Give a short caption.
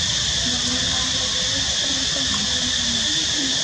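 Steady, high-pitched insect chorus.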